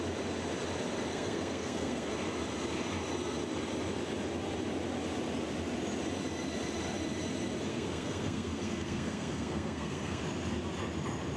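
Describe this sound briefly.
Cabin noise of a 71-154 (LVS-2009) articulated tram running along the track: a steady rumble of wheels on rail heard from inside the car.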